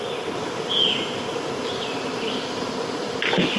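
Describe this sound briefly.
Outdoor backyard nature ambience.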